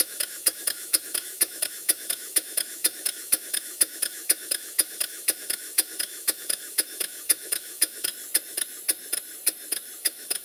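Stuart Turner No. 1 model steam engine running on compressed air, apparently in reverse, with a steady train of even exhaust beats, about four a second. The evenness of the beats is the sign of freshly set valve timing with early admission.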